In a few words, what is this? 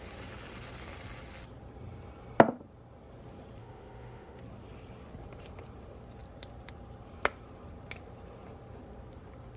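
whipped cream can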